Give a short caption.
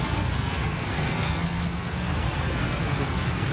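Steady, loud, low rumble of outdoor background noise like road traffic, with faint voices in it.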